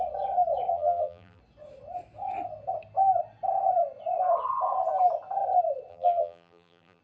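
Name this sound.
dove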